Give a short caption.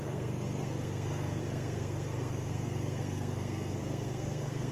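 Madrid Metro 7000-series electric train running in an underground station: a loud, steady hum with several steady tones from its electrical equipment.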